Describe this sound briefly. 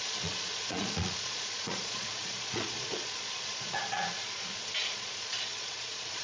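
Mutton pieces sizzling in hot oil and tomato-onion masala in a metal pot as they are stirred and fried. A spatula scrapes and knocks against the pot.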